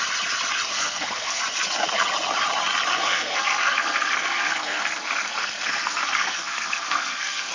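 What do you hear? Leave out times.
Plasma torch on a CNC cutting table cutting through steel plate: a steady hiss.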